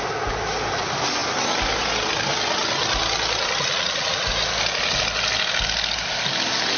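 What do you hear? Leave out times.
Heavy eight-wheeled off-road rally truck driving fast on a dirt forest track: diesel engine running under load, with a pulsing low rumble, and tyres churning loose dirt and gravel.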